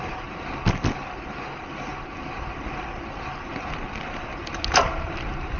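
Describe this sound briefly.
Road bicycle climbing: a steady whir of tyres and drivetrain.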